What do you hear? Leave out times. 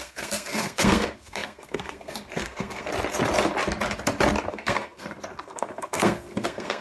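Cardboard box and its packaging being pried open and handled, rustling and scraping, with several sharp knocks; the box is hard to open.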